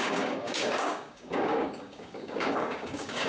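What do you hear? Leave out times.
Irregular wooden knocks, bangs and scrapes from wooden garage cabinet panels and framing being pried and knocked loose during demolition.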